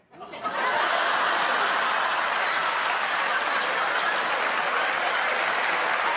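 Studio audience applauding, starting suddenly about half a second in, swelling within the first second and then holding steady and loud.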